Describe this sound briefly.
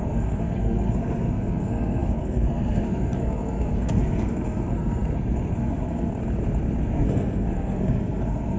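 Car driving, heard from inside the cabin: a steady engine and road-tyre noise.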